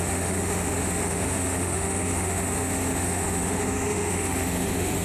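Diesel engine of an IMT rotary piling rig running steadily, a continuous low drone with no let-up.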